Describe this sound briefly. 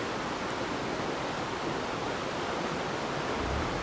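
A shallow river rushing over boulders and small rapids: a steady, unbroken wash of running water.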